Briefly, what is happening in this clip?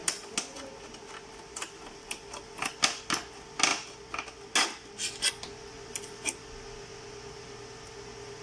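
Irregular small clicks and taps of hands and small parts being handled inside an opened SLE 5000 infant ventilator as a circuit board is freed from its mountings, over a steady faint hum.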